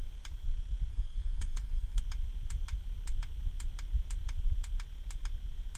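Small USB LED clock fan running, with a steady faint high whine over a low rumble. A run of sharp ticks starts about half a second in and comes in quick pairs about twice a second.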